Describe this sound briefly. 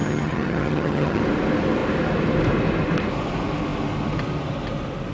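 Steady road and engine noise of a car driving through city traffic, heard from inside the car.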